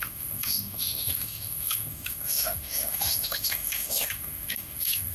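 Close-up eating sounds: a child chewing, with scattered sharp wet clicks and smacks of the mouth and fingers on the food. A faint steady high-pitched tone runs behind, breaking off now and then.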